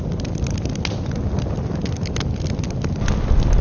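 Campfire crackling with scattered sharp pops, over a steady low rumble of wind on the microphone that grows louder near the end.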